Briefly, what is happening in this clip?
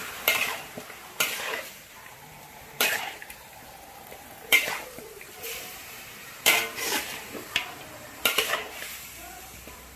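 Raw marinated chicken pieces sizzling as they fry in a hot metal wok.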